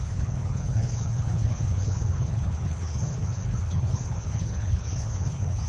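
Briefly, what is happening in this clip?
Insects buzzing in a steady high-pitched drone.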